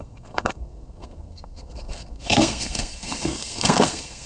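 Rustling and scuffing handling noise with a few light clicks, then two louder rough scuffs about two and a half and four seconds in.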